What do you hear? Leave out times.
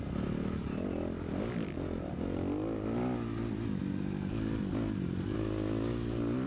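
Dirt bike engine under race load, heard from a camera on the rider: the revs climb and drop again and again as he works the throttle and gears, with a few sharp knocks from the bike over rough ground.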